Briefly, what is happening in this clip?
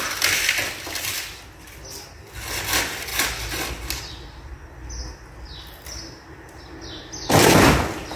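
Cut fronds of a Washingtonia filifera palm dropping and striking the ground.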